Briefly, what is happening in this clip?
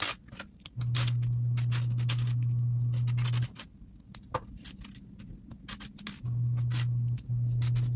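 Small plastic LEGO pieces clattering and clicking as they are picked through by hand and pressed together.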